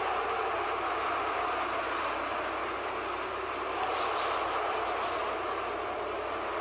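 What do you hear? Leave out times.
Steady, loud roar of strong hurricane-driven wind, swelling and easing slightly.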